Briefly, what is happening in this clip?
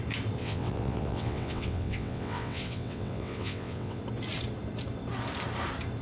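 Irregular light metallic clicks and clinks of an 8mm socket and small steel bolts being handled on an open Cummins 24-valve cylinder head as the injector retaining bolts come out, over a steady low hum.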